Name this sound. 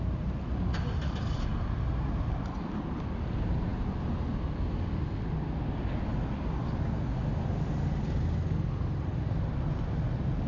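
vehicle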